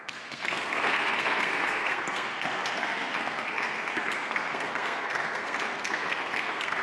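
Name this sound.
audience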